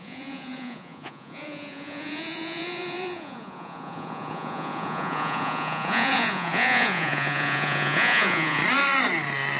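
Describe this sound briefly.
Team Associated MGT 8.0 nitro RC monster truck engine running. It sits at a steady idle between many short, high-pitched revs that rise and fall as the throttle is blipped.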